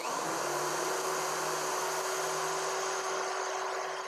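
Cheap no-brand electric drill starting up and running at a steady speed with a constant whine, its twist bit boring into a wooden board.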